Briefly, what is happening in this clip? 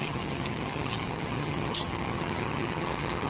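Steady rush of strong typhoon wind.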